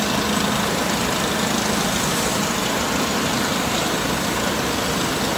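Steady outdoor background noise: a low rumble with an even hiss and no distinct events.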